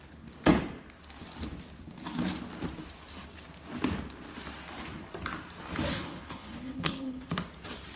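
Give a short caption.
A cardboard shipping carton being unpacked: a knife slitting the packing tape, and the flaps pulled apart and pushed open with scraping and rustling. Sharp knocks of cardboard are scattered through it.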